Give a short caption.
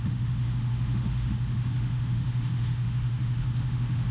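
Steady low machine hum at an even level, with faint light clicks of chopsticks and a spoon against a bowl now and then.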